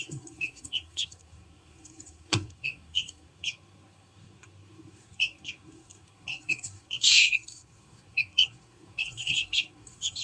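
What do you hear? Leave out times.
A brood of month-old Easter Egger chicks peeping in a constant run of short, high chirps. A few brief bursts of wing flapping stand out.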